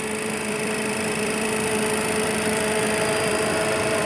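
Steady hum and hiss of a powered-up Cessna Citation cockpit's avionics and electrical systems, with a steady whine and a second, higher whine growing stronger about three seconds in.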